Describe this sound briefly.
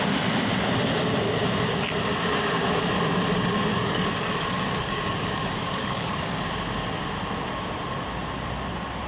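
Passenger coaches of a locomotive-hauled train rolling past at low speed.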